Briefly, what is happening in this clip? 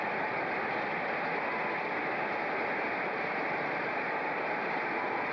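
Diesel locomotive engine running, a steady, heavy noise with no breaks or sudden changes.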